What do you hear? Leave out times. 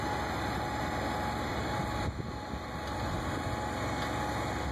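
A boom crane truck's engine running steadily while the crane hoists a packaged rooftop air-conditioning unit, with a faint steady whine running through it.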